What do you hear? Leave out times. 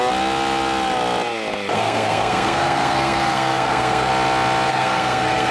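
Stihl chainsaw running at high revs while cutting into a large log.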